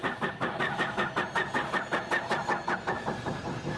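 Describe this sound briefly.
NZR Ww class 4-6-4T steam tank locomotive working a train past.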